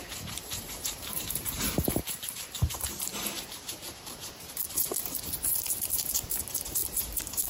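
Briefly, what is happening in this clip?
Guinea pigs chewing chunks of yellow pepper.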